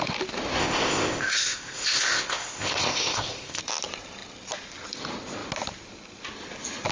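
Walther PPQ M2 pistol being handled: irregular sharp clicks and short rustling scrapes, with no steady sound between them.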